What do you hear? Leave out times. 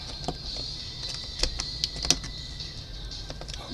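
Utility knife blade shaving small slices off the edge of a switch cutout in a plastic interior trim panel: a string of irregular sharp clicks and scrapes as the plastic is cut away.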